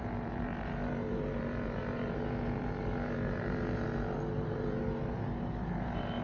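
Vibracussor percussive therapy device's electric motor running with a steady hum, its head pressed against the knee.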